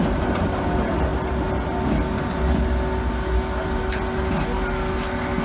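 Vintage Sóller tram cars rolling past close by: a steady low rumble with a constant hum and a few sharp clicks from the wheels on the rails.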